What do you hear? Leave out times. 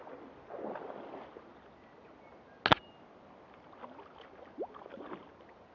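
A hooked trout splashing and thrashing in shallow water at the river's edge as it is brought to the bank.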